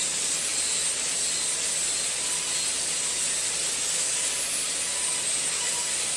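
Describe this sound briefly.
Industrial vertical band saw running and cutting a log lengthwise, with other sawmill band saws running alongside: a steady hissing machine noise with no break.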